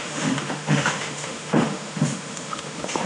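A few faint knocks and clunks, the sharpest about one and a half seconds in, as a manual wheelchair is wheeled off a metal lift platform and over the threshold of a travel trailer's doorway.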